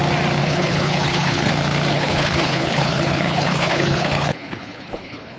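Leaf vacuum running loud and steady, its hose nozzle sucking up dry leaves: a rush of air over a steady engine hum. It cuts off abruptly about four seconds in, leaving much quieter outdoor sound and a single click.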